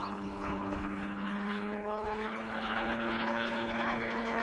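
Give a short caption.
Desert Aircraft DA-120 twin-cylinder two-stroke gasoline engine, turning a 28x10 carbon propeller on a 104-inch RC aerobatic plane, droning steadily in flight at a distance.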